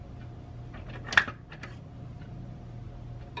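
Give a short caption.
A table knife and fork set down against a china plate: a few sharp clinks.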